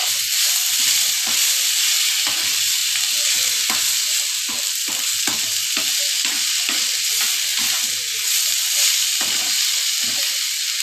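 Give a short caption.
Chopped onions and tomatoes sizzling in hot oil in a frying pan, with a metal ladle stirring and scraping against the pan in short strokes.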